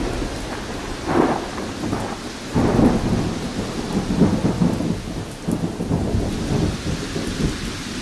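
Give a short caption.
Thunderstorm: rolling thunder over steady rain.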